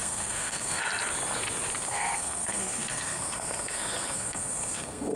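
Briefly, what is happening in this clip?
Steady high-pitched buzz of insects, with a few short rattling scrapes as hands grip a chain-link fence.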